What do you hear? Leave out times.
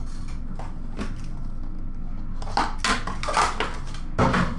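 Packaging of a sealed hockey card box being handled and opened.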